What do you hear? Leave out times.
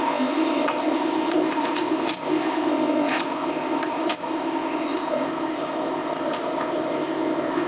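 Steady drone of running workshop machinery: a constant hum with a whirring, air-moving noise that does not change. A few light metallic taps and clicks come through it in the first part.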